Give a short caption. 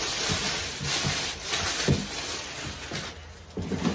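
Plastic packaging bag crinkling and rustling as it is pulled off a metal cart frame.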